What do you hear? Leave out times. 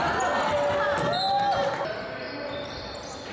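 Indoor basketball game sound in a large gym hall: a ball bouncing on the court, short high sneaker squeaks, and players' and spectators' voices, the sound jumping abruptly several times.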